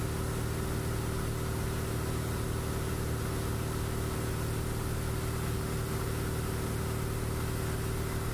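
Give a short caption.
Cessna 172's piston engine and propeller droning steadily at cruise power, heard from inside the cabin, with a steady low hum and rushing air noise.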